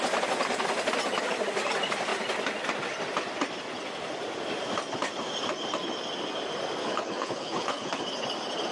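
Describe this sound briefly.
Narrow-gauge steam train on 2 ft gauge track.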